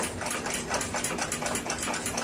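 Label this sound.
clock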